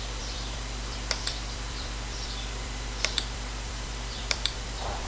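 Computer mouse clicked three times over near silence, each click a quick pair of faint ticks.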